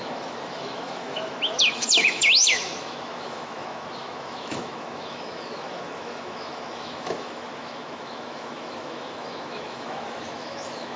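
Golden-billed saltator singing one short phrase of several quick sweeping whistled notes about one and a half seconds in, the last notes loudest. Faint calls of other birds and a steady outdoor hiss fill the rest.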